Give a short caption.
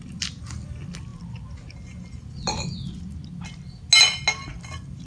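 Close chewing of a mouthful of rice noodles and fresh greens, with small wet clicks.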